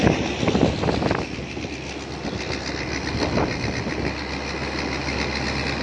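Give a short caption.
Caterpillar 120K2 motor grader's diesel engine running under load as it spreads crushed-stone sub-base, with the stone crunching and grinding under the blade and tyres.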